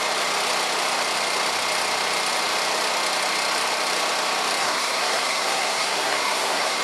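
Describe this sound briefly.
Nagano 3.6 kVA gasoline generator running under a load of about 2400 W, with an electric chainsaw and an electric string trimmer running off it together, their motors whining steadily.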